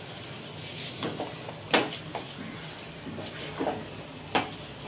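Wooden spatula stirring soaked rice in a metal pressure cooker pot: a steady rustle and scrape of grains against the pot, with a few sharp knocks of the spatula against its side.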